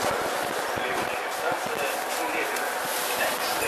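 Steady hiss of metro station ambience heard from inside a standing train car with its doors open, with faint scattered clicks and rustles.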